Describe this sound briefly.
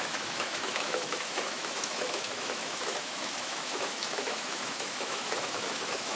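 Steady rain falling: an even hiss with many single close drops ticking through it.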